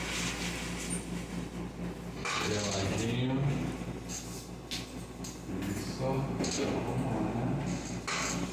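A few sharp clinks and knocks of small hard objects, with faint voices under a steady low hum.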